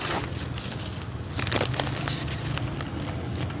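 Rustling and handling noise with a few sharp clicks as things are picked up close to the microphone, over a steady low background hum.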